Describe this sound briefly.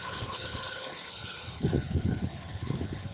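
Holmes Hobbies Revolver V2 2500kv brushless motor and drivetrain of an Axial Capra RC rock crawler whining.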